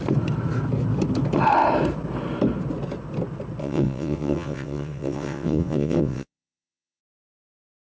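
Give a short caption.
Wrench and hardware clicking and knocking against metal under a dashboard as a brake booster is fastened at the firewall and its pushrod is hooked onto the brake pedal, with rustling handling noise between the knocks.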